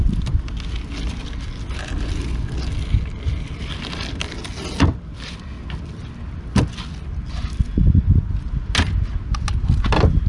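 Wind rumbling on the microphone, with a fillet knife slicing and scraping through a redfish fillet on a plastic cutting board and a few sharp clicks of the blade and board in the second half.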